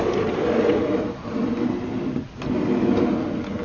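A small OO gauge model wagon pushed slowly by hand along model railway track, its wheels rolling on the rails while a pen taped to its side drags along paper, making a steady rolling, scratching sound. The sound dips briefly about two and a half seconds in.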